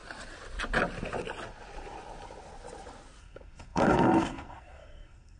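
A long green bamboo pole dropped onto a pile of bamboo poles: one loud, sudden wooden clatter about four seconds in that dies away within about half a second. Before it, softer rustling and a light knock about a second in.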